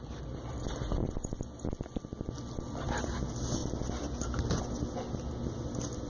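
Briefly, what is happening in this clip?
Australian Shepherd–corgi mix puppy playing with a black rubber toy, mouthing it and batting it across the carpet: scattered knocks and clicks.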